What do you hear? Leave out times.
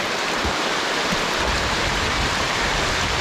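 Steady rain falling on the forest, an even hiss.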